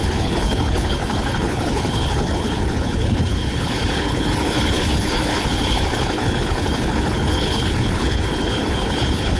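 HH-46E Sea Knight tandem-rotor helicopter running on the ground just after start-up, its twin turboshaft engines giving a steady high whine over the noise of both rotors turning.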